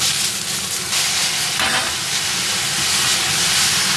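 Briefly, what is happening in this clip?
Thin-sliced pork and vegetables sizzling in an iron frying pan, with the scrape and clatter of a utensil stirring them.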